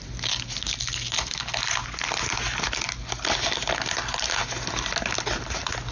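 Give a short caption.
Old waxed-paper wrapper of a 1990 Topps football card pack being torn and peeled open by hand, a continuous run of crinkles and small rips.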